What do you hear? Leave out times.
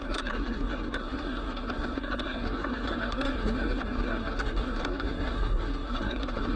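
Bicycle riding noise picked up by a camera on the bike: a steady rumble of tyres on concrete and asphalt, with frequent small clicks and rattles.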